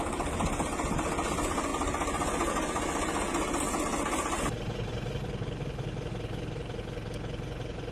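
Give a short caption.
Engine sound of a tractor starting and running.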